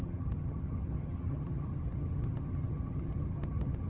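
Steady low background rumble with a faint steady high tone and a few faint ticks, with no speech.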